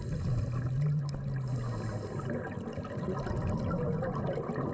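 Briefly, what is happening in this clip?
Underwater sound picked up through an action camera's waterproof housing: muffled water movement and bubbling.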